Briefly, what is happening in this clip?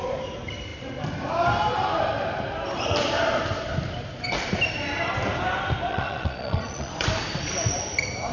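Badminton play in a large indoor hall: shuttlecocks struck by rackets in sharp, irregular cracks, shoes squeaking on the court mats, and players' voices calling out and chatting.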